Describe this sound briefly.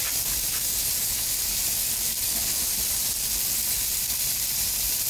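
Burger patties sizzling on a cast-iron Grizzler plate inside an Ooni Koda 16 gas pizza oven: a steady, even, high hiss.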